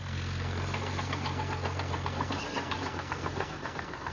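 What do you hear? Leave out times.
Bulldozer's diesel engine running with a steady low hum. The level rises and falls as the machine works.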